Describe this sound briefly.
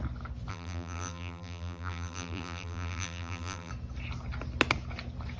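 A cat crunching dry kibble from a bowl: faint, scattered crunches.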